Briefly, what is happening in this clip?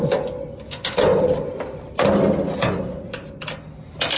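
Metal clanks and knocks from parts of a Rheem heat pump condenser being worked on while its fan motor is taken out. There are several sharp single clanks, each with a brief metallic ring.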